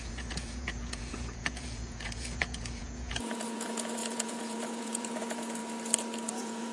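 Scattered light clicks and ticks of a threaded flexible-conduit connector being unscrewed from a 90-degree elbow fitting, over a steady hum.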